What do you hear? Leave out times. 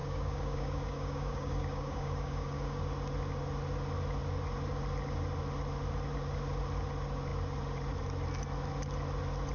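Puma 2600SY II CNC lathe milling a Teflon (PTFE) part in simultaneous four-axis motion: a steady, loud machine hum with several steady whining tones.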